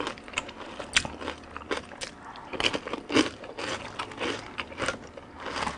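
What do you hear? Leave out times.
Biting, crunching and chewing crispy deep-fried street food.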